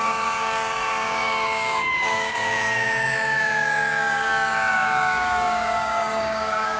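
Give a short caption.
Emergency-vehicle siren in a slow wail.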